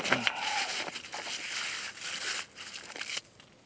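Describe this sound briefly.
Crunching and rustling of packed snow and slush as a freshly caught fish is handled on the ice beside the hole.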